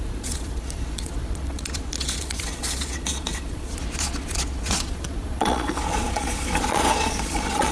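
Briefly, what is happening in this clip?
Manual metal meat grinder grinding dry pig-feed pellets into powder: faint crunching with scattered metallic clicks and some crinkling of the plastic bag. It comes in two busier stretches.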